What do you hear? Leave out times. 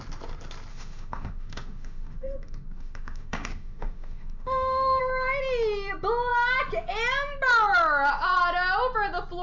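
Cardboard shipping case being cut open and hobby boxes unpacked and stacked on a glass counter: scattered knocks, taps and rustling with a few louder thumps.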